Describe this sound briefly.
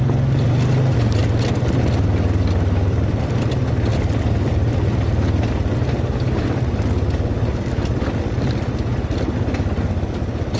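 ATV engine running steadily while riding a rough dirt trail.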